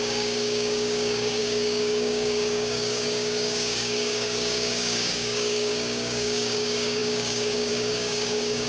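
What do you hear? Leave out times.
Sheep-shearing handpiece driven from an overhead shearing plant through a drop tube, running steadily with an even mechanical whine as its comb and cutter clip the dags and crutch wool from a lamb.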